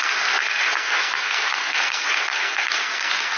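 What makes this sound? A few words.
applause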